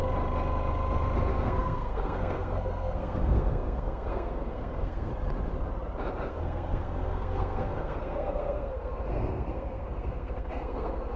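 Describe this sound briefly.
Honda 125 cc motorcycle engine running at low speed with fairly steady revs through a slow U-turn.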